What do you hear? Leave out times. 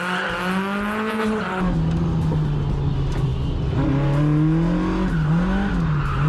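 Car engine held high in the revs while drifting, the pitch dipping and climbing back several times as the throttle is worked, with tyre squeal.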